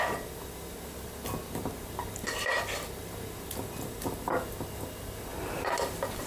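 A spoon scraping and clinking against a saucepan as pasta is spooned out into bowls: a few faint, scattered knocks, the loudest about two and a half seconds in.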